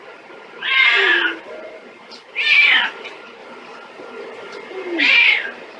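Calico cat meowing three times, each meow under a second long and about two seconds apart. These are the meows of a cat asking for affection as she hugs a child.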